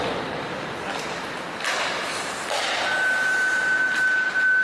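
Ice hockey rink sound: crowd chatter echoing in the arena, with sharp knocks and thuds of sticks and puck against the boards, and a long steady high tone starting about two and a half seconds in.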